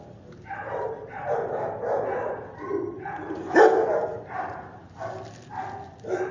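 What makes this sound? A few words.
dog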